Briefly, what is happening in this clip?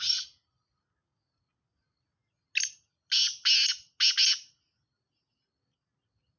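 Caged black francolin calling.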